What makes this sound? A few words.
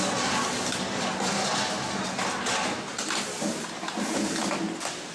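plastic parts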